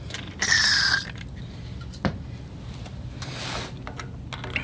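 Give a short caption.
Helicoil thread-repair tap being turned by hand in a tap wrench, cutting new threads in a metal hole: a steady scraping, rasping sound with small clicks.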